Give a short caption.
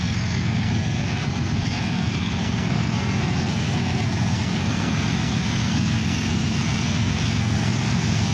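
A train led by multiple-unit Hitachi diesel-electric locomotives approaching, their engines giving a steady low rumble that grows gradually louder as they near.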